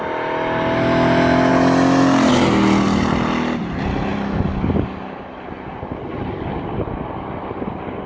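Pickup truck accelerating toward and past the microphone at speed. Its engine note climbs and grows louder, drops sharply in pitch as it passes about two and a half seconds in, then fades away down the road.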